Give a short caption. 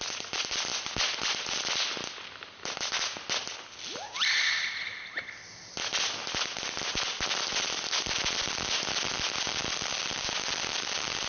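'Party Hardy' fountain compound (a volcano compound of ground fountains) burning. A few sharp cracks and a short rising whistle come first.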